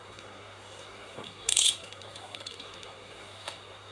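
Small handling noises while a twin-wall polycarbonate sheet is measured and marked with a tape measure: a light click about one and a half seconds in, a brief scratchy rattle just after, and another click near the end, over a steady low hum.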